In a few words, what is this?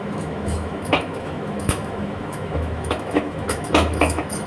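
dough handling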